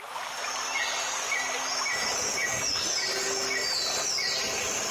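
Tropical forest ambience of insects and birds: a steady high insect drone with a short chirp repeating about twice a second and a few falling calls in the middle, fading in at the start.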